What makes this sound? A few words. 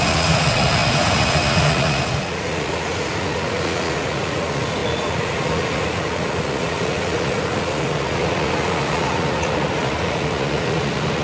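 jet airliner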